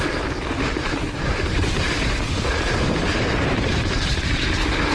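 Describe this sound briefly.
Wind rushing over the action-camera microphone and tyres rumbling on a wet dirt trail as a hardtail mountain bike descends at speed, with frequent knocks and rattles from the bike over roots and rocks.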